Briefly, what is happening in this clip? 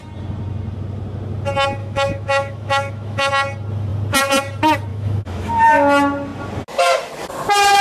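British railway two-tone train horns, sounded by a succession of different locomotives and multiple units in short blasts and pairs of notes.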